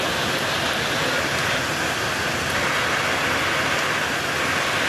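Heavy rain falling steadily: a continuous, even hiss with no breaks.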